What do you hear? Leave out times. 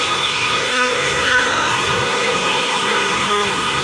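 Handheld electric power tool working wood: a steady motor whine that sags and recovers in pitch as it is loaded.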